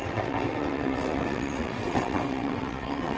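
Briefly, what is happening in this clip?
Sotetsu 8000-series electric train running, heard from on board: a motor whine that slowly falls in pitch as the train slows, over wheel-on-rail rumble, with a few sharp clicks from the rails.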